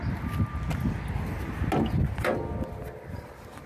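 Two sharp metallic clunks about half a second apart, the second ringing briefly: the hood of a 2003 Chevy S10 Blazer being unlatched and raised. There is low handling noise before them.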